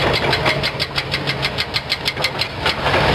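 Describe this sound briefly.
Kobelco SK200 hydraulic excavator's diesel engine running steadily while it works, swinging and loading stone.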